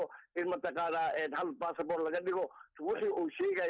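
Only speech: a man talking in Somali.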